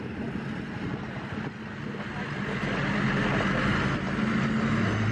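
A vehicle engine running steadily at idle, a low even hum that gets louder about two and a half seconds in, over a steady hiss.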